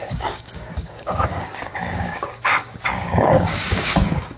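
Dogs play-fighting, making short, irregular bursts of dog noise, the loudest about three and a half seconds in.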